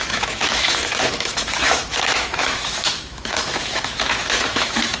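Folded paper bill crinkling and crackling as it is unfolded and handled in the hands, with many quick, irregular crackles.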